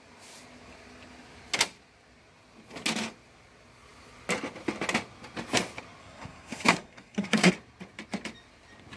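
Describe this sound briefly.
Plastic parts of a Kyocera FS-6525 MFP photocopier being handled by hand: irregular clicks and knocks.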